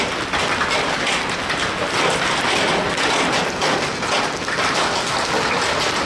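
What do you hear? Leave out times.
Hail and heavy rain falling hard: a steady, dense clatter of countless small impacts on pavement, vehicles and metal roofing.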